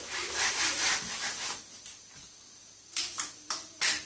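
Whiteboard eraser rubbing across the board in quick back-and-forth strokes for about two seconds. A few short sharp clicks follow near the end.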